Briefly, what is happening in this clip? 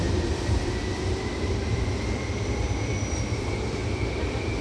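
Seibu 2000 series electric train running, its motor and gear whine rising steadily in pitch as the train gathers speed. A rumble runs underneath.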